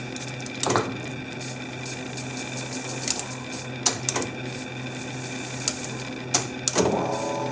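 Buttons on a multitrack reel-to-reel tape recorder clicking several times as they are pressed, with a louder clunk and a brief ringing tone near the end, over a steady electrical hum.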